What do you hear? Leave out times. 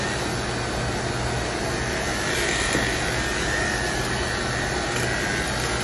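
Electric dog grooming clippers running steadily as they are worked through a chow chow's coat.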